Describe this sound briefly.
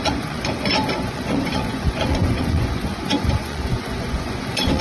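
Steel bars and brackets of a machine attachment clinking and knocking as they are fitted by hand onto a threaded bolt, in irregular sharp clicks that come in clusters, over a steady low mechanical hum.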